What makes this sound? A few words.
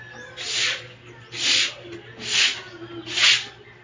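broom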